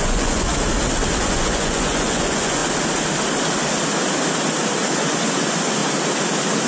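Water rushing steadily over a smooth rock face at a natural waterslide waterfall.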